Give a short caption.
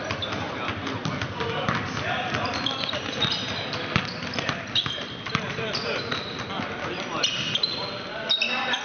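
Basketball game on a hardwood gym court: the ball bouncing and knocking throughout, with players' shouts and calls in the big hall.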